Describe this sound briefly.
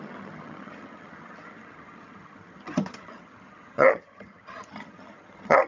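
Borzois play-fighting, barking and growling in irregular bursts.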